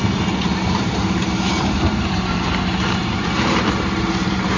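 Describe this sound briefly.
Dennis Elite 6 refuse truck running steadily at the kerb while its Terberg bin lifter raises and tips a blue wheelie bin of plastics, cans and glass into the hopper.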